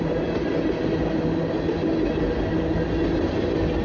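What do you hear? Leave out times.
Freight cars of a Union Pacific manifest train rolling past at close range: steel wheels running on the rails with a steady, continuous rolling noise and some faint steady tones on top.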